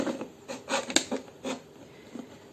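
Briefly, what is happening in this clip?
Small scissors snipping the thin plastic of a drink bottle to widen a hole, in irregular clicks with the bottle crackling as it is handled.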